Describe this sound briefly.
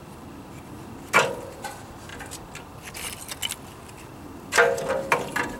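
Sticks of kindling and small split wood knocking against the steel firebox of a wood-burning camp stove as they are stacked in, some knocks with a short metallic ring.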